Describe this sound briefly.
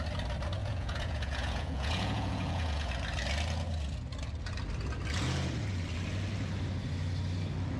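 Muscle-car engine rumbling steadily while cruising.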